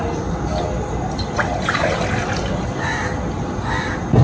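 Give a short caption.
Water trickling and dripping into a large aluminium cooking pot.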